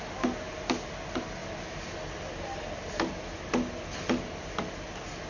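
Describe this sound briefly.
Hammer striking a chisel to knock bark off the edge of a freshly bandsawn log slab.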